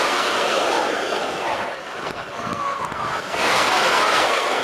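Ocean surf breaking on the beach: a continuous rushing wash of water that dips briefly, then swells again about three and a half seconds in as a wave breaks at the shoreline.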